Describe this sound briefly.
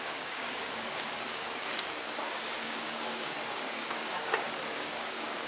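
Steady hiss with a faint low hum from a food stall.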